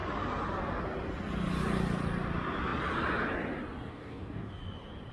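Highway traffic passing close by: tyre and engine noise from vehicles going past, with one vehicle swelling past about two seconds in, then fading.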